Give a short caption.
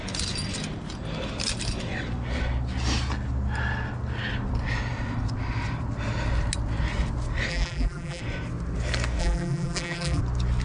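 Climbing gear on a trad rack clinking and jangling, with hands and shoes scuffing on rock, as a climber works up a crack. The scrapes and clicks come irregularly over a steady low rumble.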